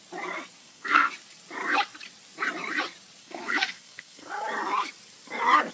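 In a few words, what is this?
dog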